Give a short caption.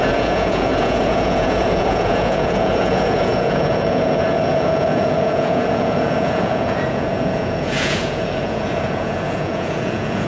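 Coal train hopper cars rolling past on steel wheels, with a steady squeal from the wheels on the rail over the clatter of the train.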